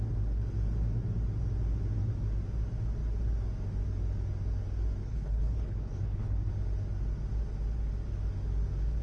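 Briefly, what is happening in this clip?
High-pressure water jets of a Mark VII touch-free automatic car wash blasting the car, heard from inside the cabin as a loud, steady low rumble with a hiss of spray.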